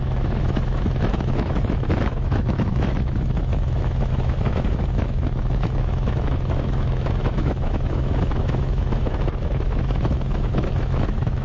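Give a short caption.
Cruiser motorcycle engine running steadily at cruising speed, a constant low hum, with wind rushing and buffeting across the microphone throughout.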